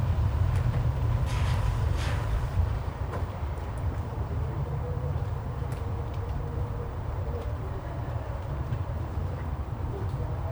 Outside The Church Inn, Prestwich, Manchester - Church Bell/Pub/Rain Prestwich
Outside The Church Inn pub. The church next door strikes 6pm (although how three sets of three rings followed by nine rings signifies 6pm I'm not sure!) Also a very rare, for these parts, an American accent from a passer by can be heard. Pub noise from inside the pub is also heard, it was pouring with rain.